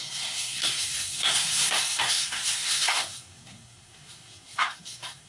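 Paper tissue rustling and a string of light clicks and taps as a watercolour brush is blotted and handled, then two sharper taps about four and a half seconds in.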